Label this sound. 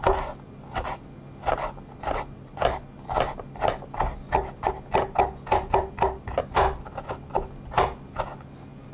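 knife chopping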